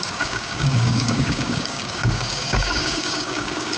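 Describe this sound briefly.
Scuba regulator breathing underwater: a hissing inhalation through the regulator.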